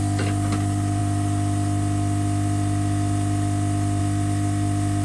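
Hot air gun's blower running at low airflow, a steady hum with a faint airy hiss, as plastic filler is melted onto the joint. Two small clicks come under a second in.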